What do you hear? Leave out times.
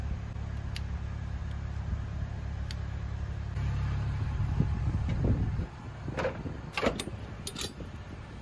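An engine running steadily with a low, even drone.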